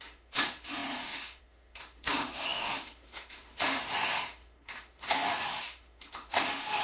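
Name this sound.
cordless drill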